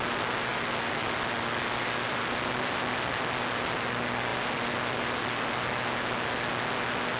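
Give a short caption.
RC airplane's motor and propeller heard through a camera mounted on the plane: a loud, steady drone mixed with rushing air.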